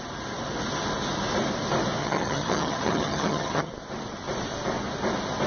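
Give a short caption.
Steady hissing running noise of a powered-up AMADA Pega 345 King CNC turret punch standing idle, with no punching strokes.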